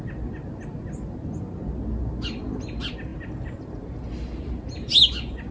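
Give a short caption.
Small songbirds chirping in a shrub thicket: a scatter of sharp, short chirps, some sweeping down in pitch.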